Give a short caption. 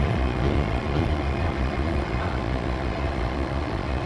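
KiHa 40 diesel railcar's engine idling steadily, a low rumble with rapid, even pulses.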